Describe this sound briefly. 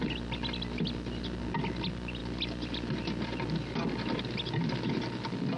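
A brood of wood duck ducklings peeping rapidly and without pause, with the scratching and pattering of many small feet scrambling over the nest box's wire-mesh floor and over the hen.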